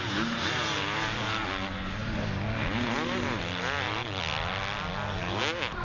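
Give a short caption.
Several MX2 motocross bikes racing on a sand track, their engines revving up and down as the riders climb and jump the hills, overlapping without a break.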